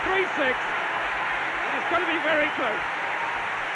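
Turned-down sound of an archive television race broadcast: a commentator speaking faintly over a steady hiss of stadium crowd noise.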